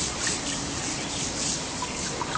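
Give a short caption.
A bag of citrine crystals shaken close to the microphone.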